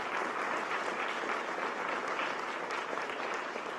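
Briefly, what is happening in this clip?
Audience applauding.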